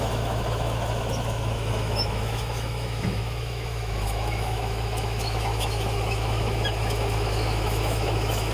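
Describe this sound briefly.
Diesel engine of heavy earthmoving machinery running steadily, its low note shifting a little as the load changes.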